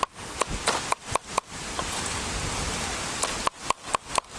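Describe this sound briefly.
Large knife chopping fish paste and red chillies on a round wooden chopping block.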